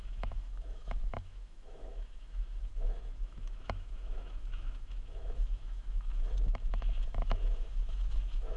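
Downhill mountain bike rolling fast down a dirt trail, heard from a helmet camera: a steady low rumble of wind buffeting the microphone and tyres on dirt, broken by sharp clacks and rattles as the bike hits bumps.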